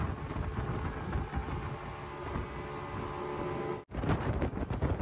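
Yamaha 200 outboard motor running steadily at speed, with wind buffeting the microphone. The sound drops out for an instant about four seconds in and comes back louder.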